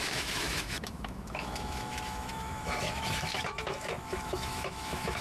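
A plastic trash bag rustling, then dishwashing: a sponge scrubbing a skillet, with sharp knocks and clinks of pans and utensils, over a steady whine from a small electric water-jug pump that starts about a second in.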